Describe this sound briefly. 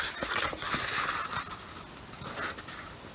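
Glossy magazine paper rustling softly as it is unfolded and refolded on a table for an origami crease.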